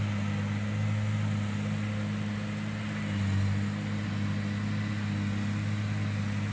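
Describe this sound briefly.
Heavy diesel engines of a Cat D6D crawler bulldozer and a Hitachi Zaxis 200 excavator running at work, a steady low drone with only small dips in the engine note.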